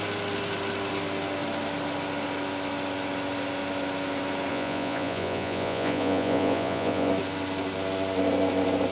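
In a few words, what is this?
electric motor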